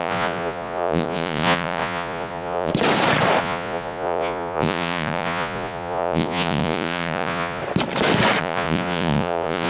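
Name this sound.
firework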